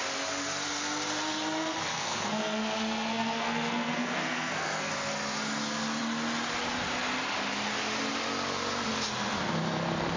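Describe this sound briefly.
Several track cars, among them BMWs, revving hard and changing up through the gears as they pass one after another, their engine notes overlapping and rising and falling.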